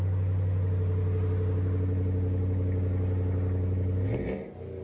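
Chrysler Aspen's 5.7-litre HEMI V8 running through a Flowmaster Super 44 muffler with the resonator deleted, heard at the tailpipe. It runs steadily at raised revs, then about four seconds in the pitch and level drop as it falls back to idle.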